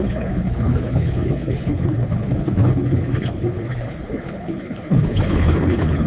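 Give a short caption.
Underwater sound of a scuba diver breathing through a regulator.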